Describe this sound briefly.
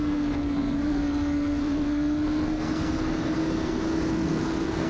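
Honda CBR600RR inline-four engine running at a steady speed under heavy wind noise on the microphone.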